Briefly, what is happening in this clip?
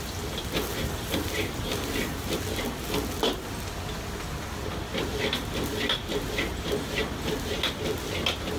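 Stir-frying yakisoba noodles in a carbon-steel wok over a gas burner: sizzling under a steady rush, with a steel ladle clicking and scraping against the wok many times.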